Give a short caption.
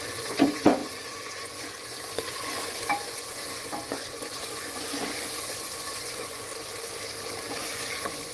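Meat and onions sizzling in hot mustard oil in an aluminium pot while a wooden spoon stirs them. A few knocks of the spoon against the pot come through.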